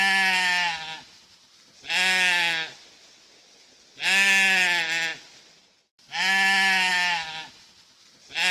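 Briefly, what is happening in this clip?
Goat bleating over and over.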